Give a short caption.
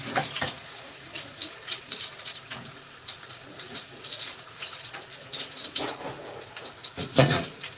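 Potato chips deep-frying, the oil sizzling. A metal slotted skimmer knocks and scrapes against the pot as the fries are lifted out.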